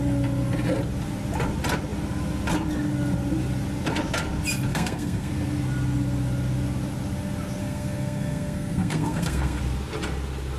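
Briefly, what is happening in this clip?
Caterpillar 307.E2 mini excavator working: its diesel engine runs steadily while a higher whine rises in several stretches as the machine takes load.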